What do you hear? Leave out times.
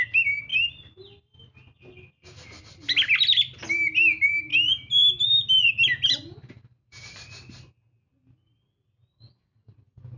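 Young oriental magpie-robin singing.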